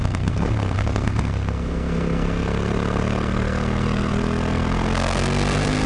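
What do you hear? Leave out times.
KTM 950 Adventure's LC8 V-twin engine running through an Akrapovic exhaust with its dB killer fitted. It accelerates again and again, the pitch climbing in each gear and dropping back at every shift.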